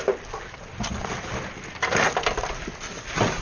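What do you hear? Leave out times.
Irregular knocks and scrapes of rock and sand against steel wheelbarrows as a broken rock is loaded and wheeled off.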